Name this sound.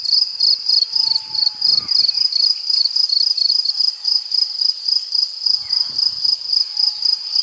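insect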